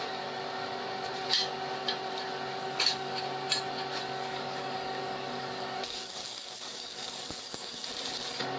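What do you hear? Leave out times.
MIG welder laying short welds on steel square tubing.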